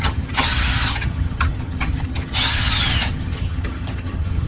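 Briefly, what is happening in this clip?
Makita cordless drill-driver backing screws out of a washing machine's front frame. It runs in about a dozen short bursts, each a whine that climbs to speed, holds briefly and winds down as the trigger is released.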